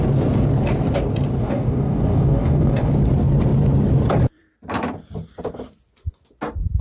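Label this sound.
screwdriver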